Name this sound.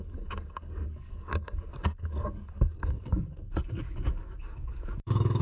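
boat engine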